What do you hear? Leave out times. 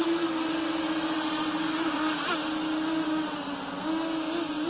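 Lumenier QAV-R racing quadcopter's brushless motors spinning DAL 5045 bullnose propellers at low throttle: a steady buzzing hum with small wobbles in pitch as it hovers low and creeps forward.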